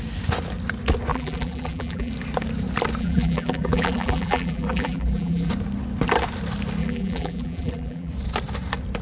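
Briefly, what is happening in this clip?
Soft sand-cement chunks being crushed and crumbled by hand, a gritty crunching with many small sharp cracks throughout and crumbs falling into water.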